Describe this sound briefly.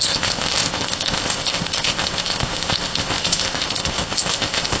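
Hands kneading raw ground pork and spices in a stainless steel bowl.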